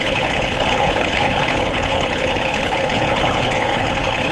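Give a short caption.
The V8 engines of a 1964 NASCAR stock-car field running together in a steady drone, heard off an old phonograph record.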